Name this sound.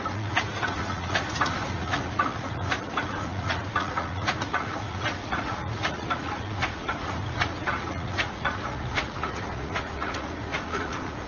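box forming machine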